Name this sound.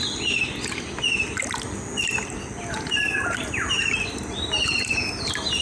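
bird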